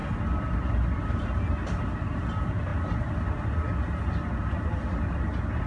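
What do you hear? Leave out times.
Steady low rumble of airport apron noise with a faint, constant high whine, unchanging throughout.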